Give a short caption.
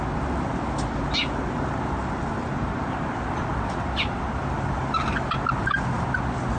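Young chickens resting and giving a few short, high peeps.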